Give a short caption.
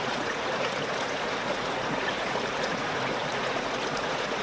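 Small creek flowing with a faint, steady rush of water, and a few sharp clicks of gravel in a plastic gold pan being washed in the stream.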